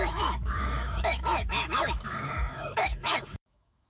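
Pug barking and giving drawn-out calls that rise and fall in pitch, loud and continuous, then cut off suddenly near the end.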